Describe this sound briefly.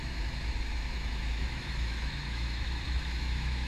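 Racing kart's engine running at speed, heard onboard with steady road and vibration noise.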